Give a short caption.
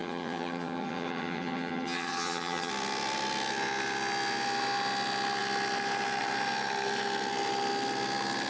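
Woodmaster thickness planer running with a steady hum.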